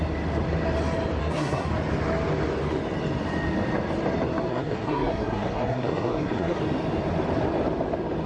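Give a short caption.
A CSX freight train's autorack cars and boxcars rolling past close by: a steady rumble of steel wheels on the rails with the clickety-clack of wheels passing over rail joints.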